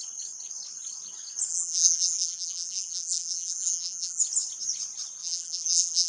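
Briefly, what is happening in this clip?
Nature ambience of insects.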